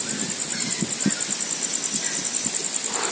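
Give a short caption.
Crickets chirping in a steady, fast high pulse throughout.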